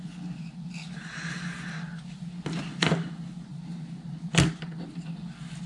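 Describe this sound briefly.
Scattered light clicks and taps of a small screwdriver, tiny screws and metal case panels as an amplifier's metal enclosure is screwed together, over a steady low hum.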